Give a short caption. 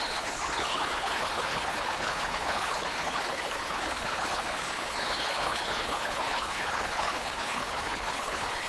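Steady rushing of running stream water.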